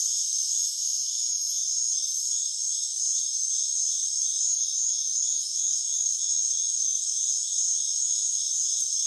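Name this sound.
insects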